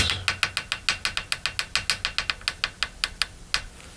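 Rapid light tapping: a quick, even run of sharp clicks, about seven a second, that stops shortly before the end.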